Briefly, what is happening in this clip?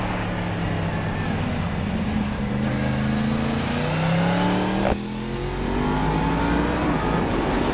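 Motorcycle engine under way with wind rushing over the bike, the revs climbing and easing through the bends.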